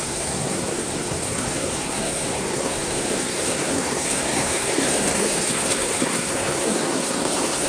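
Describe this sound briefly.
Rocky mountain creek running over boulders and small rapids: a steady rush of water.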